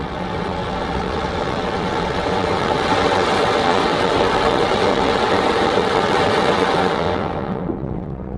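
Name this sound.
fountain firework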